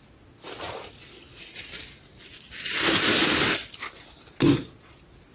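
Thin plastic bag crinkling and rustling for about a second as it is handled and pulled open, then one sharp click, with a few fainter knocks near the end.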